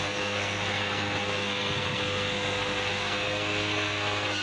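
Diesel truck engine running at a steady speed to power the truck-mounted hydraulic crane. It is a constant hum with a higher whine over it.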